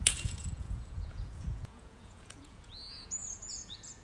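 Low rumbling noise with a sharp click near the start, fading out before the two-second mark. About three seconds in, a small bird starts chirping: short, repeated high notes that drop in pitch, several a second.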